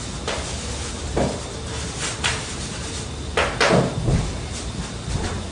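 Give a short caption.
Chalk on a blackboard during writing.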